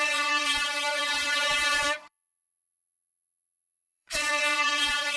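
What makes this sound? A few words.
air horn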